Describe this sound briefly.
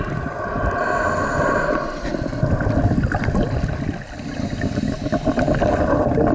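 Water gurgling and sloshing close to the microphone.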